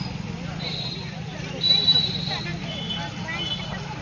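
A vehicle engine idling with a steady low rumble, under scattered background voices.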